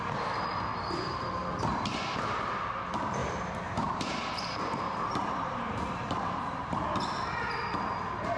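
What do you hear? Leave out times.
One-wall racquetball rally: a string of sharp smacks as the ball is struck by racquets and hits the wall and floor, with short sneaker squeaks on the court floor over a steady background hum.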